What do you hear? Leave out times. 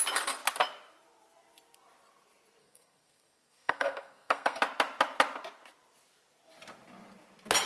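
Metal cutlery clattering and clinking in a plastic drawer organiser as a hand rummages through it, in three bursts with pauses between.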